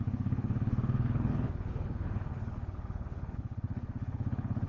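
Royal Enfield Bullet 500's single-cylinder engine running under way, its exhaust pulsing in a steady, rapid beat. It eases a little about one and a half seconds in and builds again near the end.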